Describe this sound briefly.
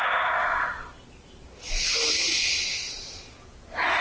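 A woman's slow, audible yoga breathing, paced with slow seated twists.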